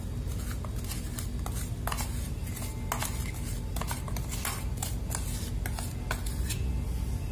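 Metal spoon scraping and tapping inside a steel mixer-grinder jar to empty ground sugar powder into a bowl: a scatter of light scrapes and clicks, the sharpest about four and a half seconds in.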